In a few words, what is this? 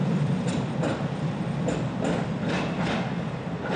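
tram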